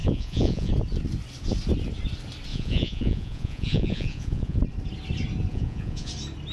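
Small birds chirping in short high calls, in several bursts, over a heavy, uneven low buffeting rumble on the microphone.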